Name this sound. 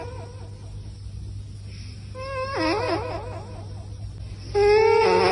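voice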